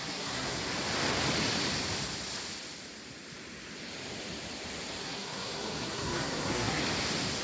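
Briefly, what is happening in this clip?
Ocean surf breaking on a sandy beach, a steady wash that swells and fades as each wave comes in, with a few louder breakers.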